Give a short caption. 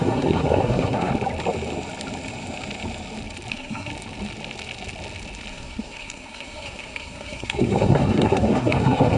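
Underwater scuba breathing.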